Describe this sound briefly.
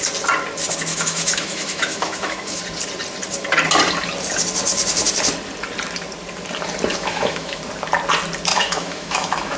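A toothbrush scrubbing the hard plastic parts of a vintage Action Man figure in soapy water in a sink. It comes in several bursts of quick back-and-forth strokes, with a few light knocks of parts against the sink.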